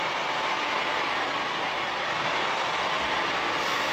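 Steady, even background hiss of room noise, with no change through the pause.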